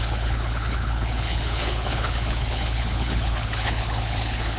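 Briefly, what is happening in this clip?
Concrete pump truck running steadily under load while it pumps concrete through its boom hose into footing forms.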